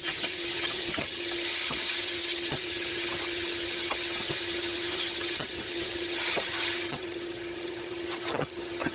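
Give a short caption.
Mushrooms and onions sizzling in butter in a stainless steel skillet, a steady hiss over a low hum. Sharp clicks and knocks of utensils come and go.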